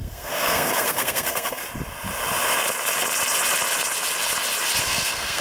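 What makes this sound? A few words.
firework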